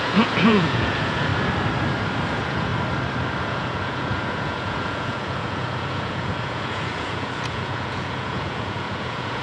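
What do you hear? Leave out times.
Motorcycle engine running at low speed while the bike rolls slowly, with a steady low hum.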